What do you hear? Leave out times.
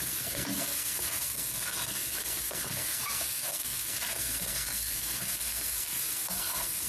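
Saltfish, onion and bell peppers sizzling in oil in a stainless steel pan.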